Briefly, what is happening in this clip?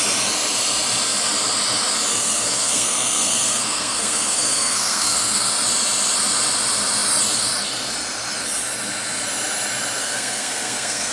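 Quick hot air rework station blowing a steady hiss of air through its nozzle while desoldering surface-mount capacitors.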